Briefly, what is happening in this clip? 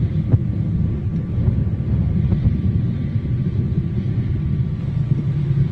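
Steady low rumble with faint crackle from the Soyuz rocket's first stage, its four strap-on boosters and core engine burning in ascent, heard from far below.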